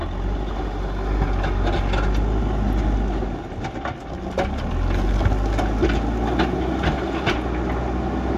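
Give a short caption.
JCB backhoe loader's diesel engine running under load as its front bucket pushes rocks and earth.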